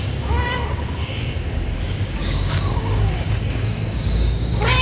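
Domestic cat meowing a few times, each meow rising and falling in pitch, the loudest about four and a half seconds in.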